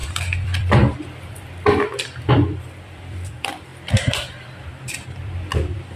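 A deck of tarot cards being shuffled and handled on a wooden table: a string of short card taps, snaps and riffles, roughly one every second.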